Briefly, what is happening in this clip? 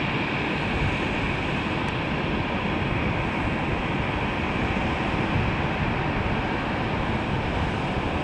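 Airbus A330-243F freighter's Rolls-Royce Trent 700 jet engines at taxi power.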